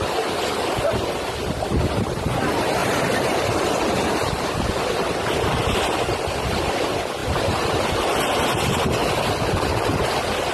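Mediterranean waves breaking and washing over the rocks at the foot of a rocky shore, the surf swelling and easing every few seconds. Low wind rumble on the microphone underneath.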